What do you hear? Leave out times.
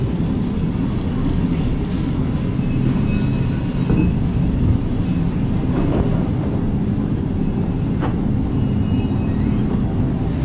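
Steady low rumble of supermarket background noise beside open refrigerated meat display cases.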